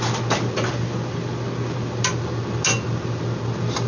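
A few light clicks and clinks of kitchen utensils against cookware, the sharpest about three seconds in, over a steady low hum.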